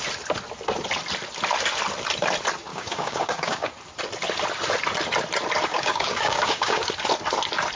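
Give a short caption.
Pigs eating wet feed (slop) from a trough: a dense, unbroken stream of wet chomping, smacking and slurping.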